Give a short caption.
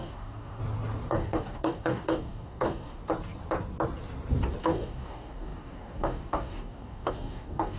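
Chalk on a blackboard as a line is written out: irregular sharp taps and short strokes, often in quick runs of several, with brief pauses between.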